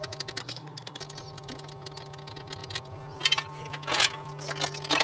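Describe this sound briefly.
Light metallic clicking and jingling from an engine crane and its load as a motor is manoeuvred into a car's engine bay.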